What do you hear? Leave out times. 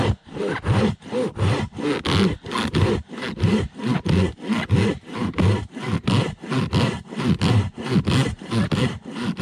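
Silky hand saw cutting through a fallen tree trunk in steady, rapid back-and-forth strokes.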